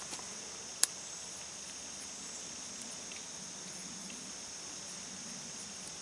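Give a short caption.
Steady, high-pitched insect chorus.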